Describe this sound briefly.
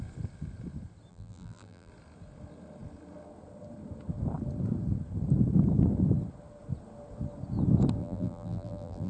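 Wind gusting over the microphone.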